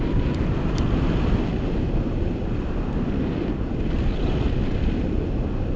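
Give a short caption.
Wind from a tandem paraglider's flight rushing over the microphone of a pole-mounted action camera: a steady, loud low rumble of wind noise.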